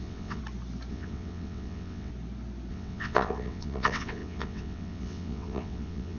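Light plastic clicks and taps from a 3D-printed eNABLE Phoenix v2 prosthetic hand being handled and turned over, the sharpest click about three seconds in, over a steady low hum.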